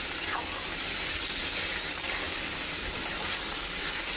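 Minced mutton and sliced onions sizzling steadily in hot mustard oil in a steel kadai, stirred and turned with a metal spatula: the raw mince being seared and browned (kasha).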